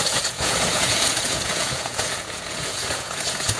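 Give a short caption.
Paper rustling with irregular light knocks and clicks as a cross-stitch chart booklet is handled.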